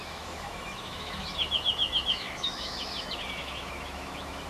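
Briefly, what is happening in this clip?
Wild songbirds singing and chirping, with short repeated phrases and fast trills coming again and again, over a steady low rumble.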